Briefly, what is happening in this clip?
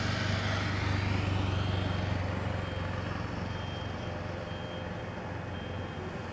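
A motorcycle riding ahead of a bicycle race pack passes by.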